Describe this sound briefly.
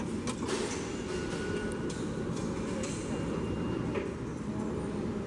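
R188 subway train running on the rails, a steady loud rumble with scattered sharp clacks of wheels over rail joints.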